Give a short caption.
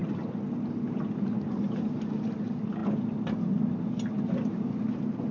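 Boat motor running at a steady idle hum, with a few sharp clicks over it.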